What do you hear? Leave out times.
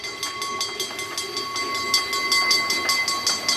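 Small DSB class F steam tank locomotive running past at low speed, with a dense run of ticks and clanks from its wheels and motion.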